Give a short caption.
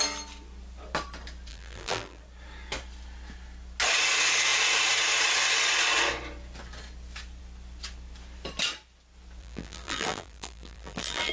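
1 HP Central Machinery 4x6 metal-cutting band saw running, a loud steady whir with several tones.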